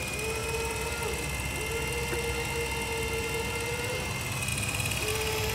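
Steady high whine from a radio-controlled model's electric motor and gearing, its pitch dipping briefly a few times as the load changes.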